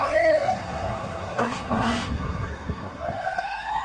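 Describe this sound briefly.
A fire engine's Federal Q mechanical siren winding up and coasting down in long, sliding sweeps.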